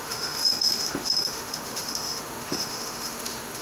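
Fingers scratching a cat's fur, a crackly rustling in short bursts, busiest in the first half.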